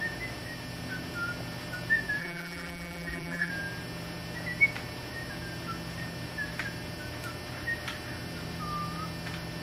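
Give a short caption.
Small birds chirping in short calls that slide up and down, scattered throughout, over a steady low hum, with a few sharp clicks.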